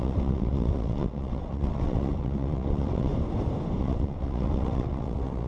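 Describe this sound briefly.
Wind rushing over the microphone of a BMW R1200 GS Adventure motorcycle under way, with its boxer-twin engine running underneath.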